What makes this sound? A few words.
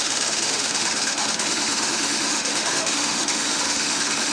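car engine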